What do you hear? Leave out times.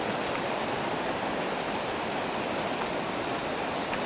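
Fast, shallow river water rushing over rocks, a loud steady rush.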